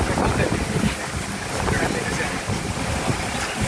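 Wind rushing and buffeting the microphone on the open upper deck of a moving bus, with a low, uneven rumble.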